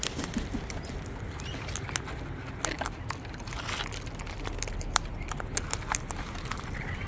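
Sulphur-crested cockatoos eating seed mix from a plastic tray: many irregular, quick clicks and crunches of beaks cracking seeds and pecking the tray.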